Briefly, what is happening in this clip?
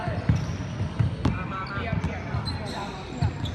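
Indoor basketball game sound in a large, echoing gym: overlapping voices of players and spectators, with a basketball bouncing on the hardwood court.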